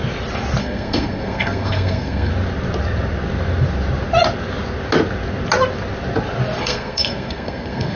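Metal forks clinking and scraping against cut-glass bowls of noodles: a scattered series of sharp clinks, some with a short glassy ring, over quiet eating.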